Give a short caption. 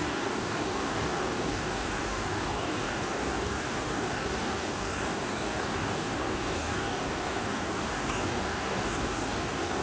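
Very heavy monsoon rain pouring down steadily, a loud, even rush of water with no breaks.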